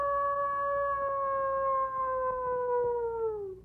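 One long howl held at a steady pitch. It rises briefly at the onset, then slides down and fades out near the end.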